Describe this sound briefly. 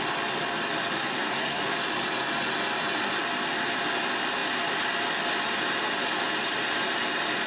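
MAP gas torch burning with a steady hiss, heating a small water-hardening tool steel key red hot for hardening.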